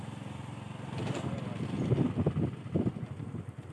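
Motorcycle engine running at low speed, a low, even putter of firing pulses.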